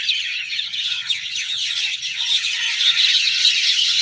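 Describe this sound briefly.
A dense, continuous chorus of many small birds chirping and chattering together in the orchard trees.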